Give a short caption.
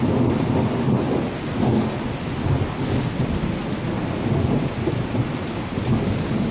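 Steady rain falling.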